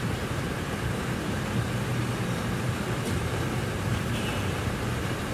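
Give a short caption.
Steady road traffic noise of passing cars and motorbikes, with no distinct single event.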